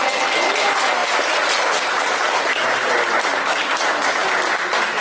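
A congregation applauding: a burst of many hands clapping that starts all at once and holds steady.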